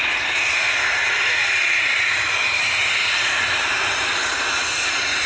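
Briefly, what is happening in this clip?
Embraer Phenom 300E business jet's twin turbofan engines whining and hissing as it taxis past.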